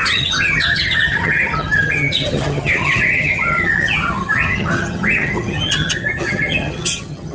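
White-rumped shama (murai batu) singing: a fast, unbroken run of short, varied whistled phrases that keep changing in pitch, with a few sharp clicks among them.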